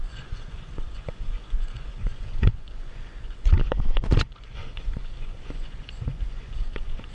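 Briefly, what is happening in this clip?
Bicycle ride heard from a body-worn camera: a steady rumble of wind and tyre noise on the microphone, broken by sharp knocks and rattles as the bike jolts over bumps.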